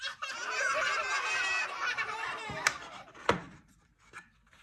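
Many high, wavering voices laughing and squealing together, like a group of children, for the first two to three seconds. Then two sharp knocks of plywood boards about half a second apart, the second louder.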